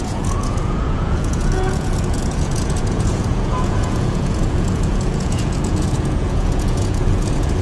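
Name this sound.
siren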